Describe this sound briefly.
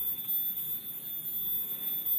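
Hoe blade scraping and chopping through loose garden soil, mixing in NPK fertilizer granules.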